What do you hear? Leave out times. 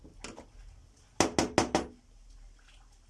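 Sharp metal clicks and knocks from a scooter carburetor and a screwdriver being handled on a steel workbench.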